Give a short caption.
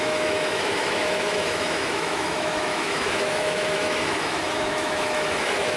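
Vacuum cleaner running steadily on carpet.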